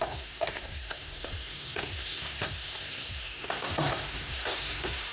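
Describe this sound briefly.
Cauliflower florets and onions sizzling in hot oil in a steel kadai.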